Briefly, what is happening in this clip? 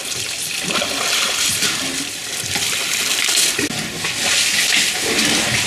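Water splashing and gushing at a waterhole as African elephants drink, with several short, sudden splashes over a steady trickle.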